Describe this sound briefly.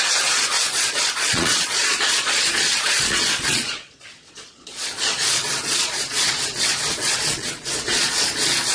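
Hand-sanding a wooden door frame with sandpaper in rapid back-and-forth strokes.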